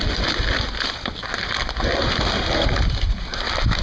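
Rotten, water-damaged plywood skin being torn and peeled by hand off a trailer bunk panel, the brittle papery layers crinkling and crackling irregularly.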